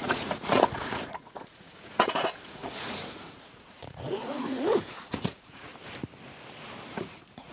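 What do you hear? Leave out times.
Backpack being unzipped and rummaged through.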